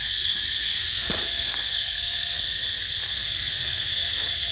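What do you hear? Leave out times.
Steady, unbroken insect chorus, a high-pitched drone in several layers.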